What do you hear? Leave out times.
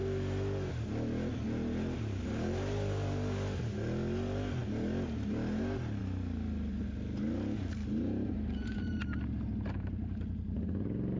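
Can-Am Outlander XMR 850 ATV's V-twin engine, revving up and down over and over as it is ridden.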